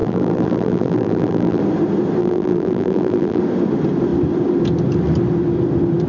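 Twin PT6A turboprops of a Beechcraft King Air B200 heard from the cockpit: a steady propeller drone under a rough, uneven rumble while the aircraft is on a dirt strip. A few sharp ticks come about four and a half seconds in, and near the end the rumble eases and the steady propeller drone stands out more clearly.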